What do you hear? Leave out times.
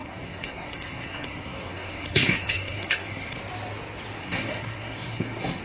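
Hands mixing maize flour and water in a steel bowl for makki ki roti dough.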